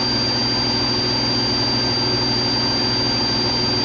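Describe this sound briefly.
Steady faint hiss with a thin, constant high-pitched whine. This is electrical noise on the audio line, with no engine or voices heard through it.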